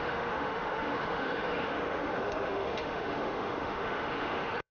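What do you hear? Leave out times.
Steady drone of a distant helicopter.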